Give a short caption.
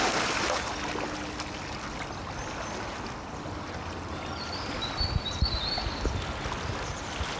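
A kayak seal-launching off a grassy bank into a river.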